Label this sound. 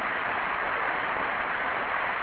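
applause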